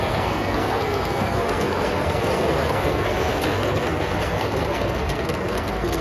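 LGB G-scale model train running past on the layout's track: a steady rolling rumble from its motor and wheels, with light clicks that come more often in the second half.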